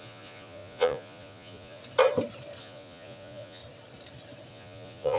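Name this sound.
stirring pan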